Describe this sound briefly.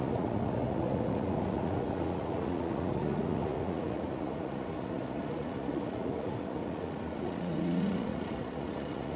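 Cabin noise inside an MCI J4500 coach with its Detroit Diesel DD13 engine and Allison automatic, slowing off a highway ramp.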